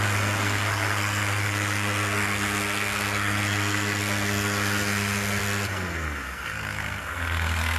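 Tractor diesel engine held at steady high revs. About five and a half seconds in, the revs fall away and the engine settles at a lower speed.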